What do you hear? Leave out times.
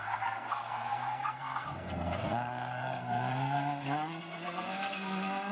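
A small car's engine revving hard through tight slalom turns, with tyres squealing and skidding on tarmac. The engine note sags.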